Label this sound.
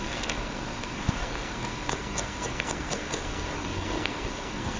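scissors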